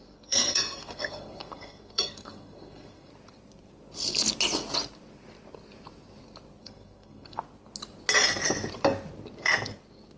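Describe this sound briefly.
Close-miked eating sounds.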